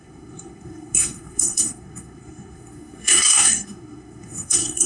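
Metal spoon and fork clinking and scraping against a ceramic plate while scooping up rice: several short, sharp clinks, the loudest a little past the middle.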